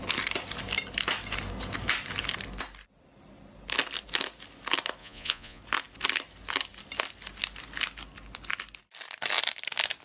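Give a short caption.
Hands squeezing and tearing clay that has dried to a crust, making dense crackling and crunching.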